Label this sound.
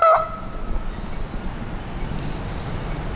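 turkey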